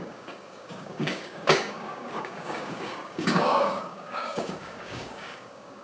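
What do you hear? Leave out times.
White cardboard iMac packaging being handled: scattered rustling and scraping of the box inserts and trays as they are lifted and moved.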